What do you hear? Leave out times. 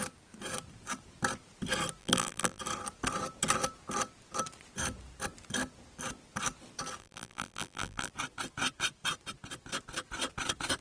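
A stiff brush and a metal pick scrub and scrape flaking paint and corrosion off a diecast model car body.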